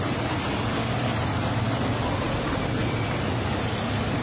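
Steady rushing street background noise, with a low hum that fades in the first moment.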